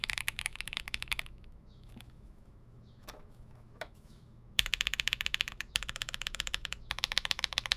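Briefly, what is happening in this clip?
Mechanical keyboard fitted with Akko V3 Pro switches being typed on: a fast, steady run of keystroke clacks.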